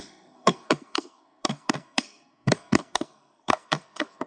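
Improvised drumming with sticks and wooden spoons on an upturned plastic tub and plastic bowls: a steady rhythm of sharp knocks, three quick strikes repeating about once a second.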